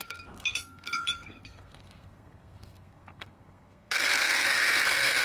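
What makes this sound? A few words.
angle grinder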